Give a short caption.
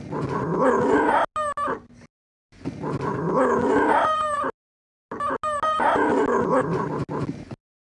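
Recorded puppy noises played back as samples from a drum-pad app: several short clips, some with sliding pitch, each starting and stopping abruptly with dead silence between them.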